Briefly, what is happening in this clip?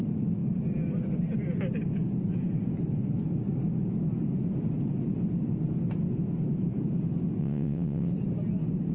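Jet airliner on its takeoff roll heard from inside the passenger cabin: loud, steady, deep engine and rolling noise with no let-up.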